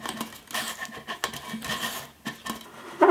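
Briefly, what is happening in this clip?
Light, irregular handling sounds of a steel beer can being turned on a wooden workbench against a marker pen, with tape rustling and the can rubbing and scraping.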